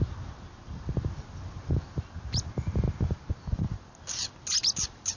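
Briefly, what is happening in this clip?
Turquoise Pacific parrotlets giving short, high, squeaky chirps.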